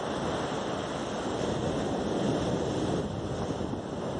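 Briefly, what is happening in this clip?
Ocean surf breaking and washing up a sand beach, a steady rushing noise, with wind buffeting the microphone. The sound changes abruptly a few times.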